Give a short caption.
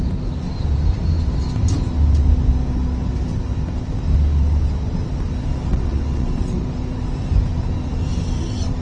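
Steady low rumble of city traffic and wind at a high-rise ledge, with a constant low hum underneath.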